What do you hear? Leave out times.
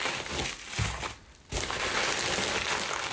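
Packaging crinkling and rustling as a mail-order box is unpacked, in two long stretches with a few short knocks between them.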